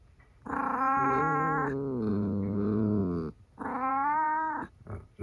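A domestic cat's long, low growling yowl whose pitch drops partway through, followed about a second later by a second, shorter call: the warning sound of a startled cat.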